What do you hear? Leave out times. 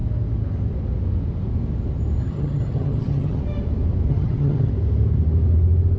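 Interior of a moving city bus.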